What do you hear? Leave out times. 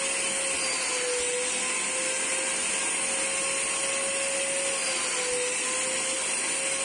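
Fisch MB-20 wet/dry vacuum running in carpet-shampoo mode, with both its suction motor and spray motor on. It makes a loud, steady motor whine that drifts slightly up and down in pitch several times.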